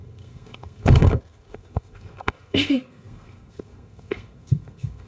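Handling noises as plush toys are moved by hand close to the phone: a loud thump about half a second in, a few sharp clicks, and small knocks later. A short vocal sound comes near the middle.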